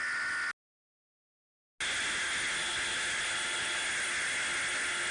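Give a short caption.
Yamaha motorcycle ridden at over 130 km/h: loud wind rush on the microphone with a steady high engine whine.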